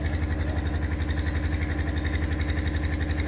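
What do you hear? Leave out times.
An engine running steadily with an even, rapid throb.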